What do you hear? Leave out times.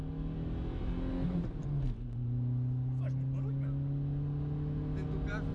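Tuned VW Bora 1.9 TDI four-cylinder turbodiesel with a straight exhaust from the turbo, accelerating hard in the gears. The engine note rises steadily.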